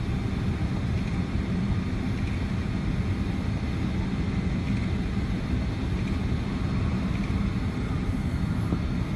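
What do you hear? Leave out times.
Steady low rumble of cabin noise inside a Boeing 787-9 on final approach: airflow and engine noise heard from a front window seat, holding level throughout.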